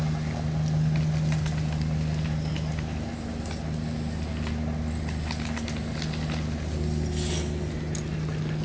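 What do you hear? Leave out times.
A steady low engine drone that hums on without a break, with the pitch holding level.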